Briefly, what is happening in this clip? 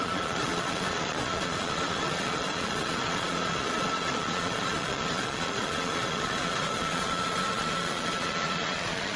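AC Horn Bauer 322 dry nut roaster running, with a steady rush of air from its blower and a thin steady whine on top.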